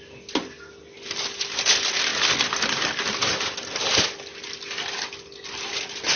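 Aluminium foil crinkling and crumpling as it is handled and pulled back off a baking tray, densest for about three seconds from a second in, then lighter rustles.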